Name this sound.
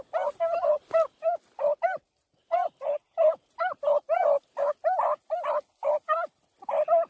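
dog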